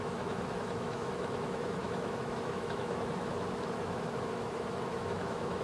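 Five-blade ceiling fan running steadily: an even whir of moving air with a constant buzzing hum from the motor.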